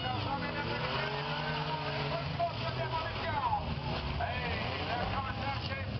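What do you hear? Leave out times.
Several demolition derby car engines revving and running hard, their pitch rising and falling again and again, over the voices of the crowd.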